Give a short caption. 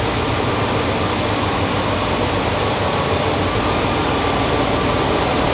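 A Trenitalia Minuetto diesel multiple unit running slowly into the platform with a steady low engine hum that grows louder as it draws up close.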